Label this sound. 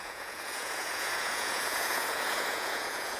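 firework fountain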